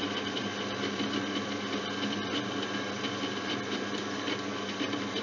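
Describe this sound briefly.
Small hobby lathe running with a steady motor and gear whine as its carbide tool turns a stainless steel shot-glass blank.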